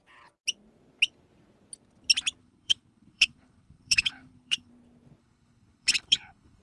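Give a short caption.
Mouse squeaking: short high-pitched squeaks in scattered clusters of a few at a time, with silent gaps between them.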